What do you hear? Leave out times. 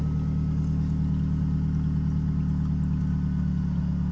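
A steady, unchanging low engine hum, as of a motor idling.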